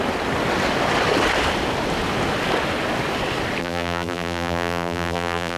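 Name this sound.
waves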